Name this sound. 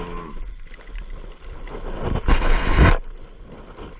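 Cape buffalo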